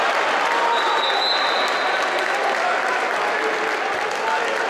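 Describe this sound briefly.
Handball bouncing on an indoor court floor under a murmur of spectators' voices.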